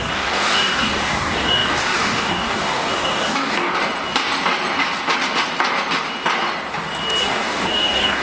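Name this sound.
reversing alarm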